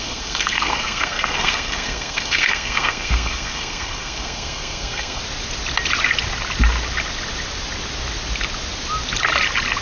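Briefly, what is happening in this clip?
Canoe paddling: a paddle dipping and pulling through the water.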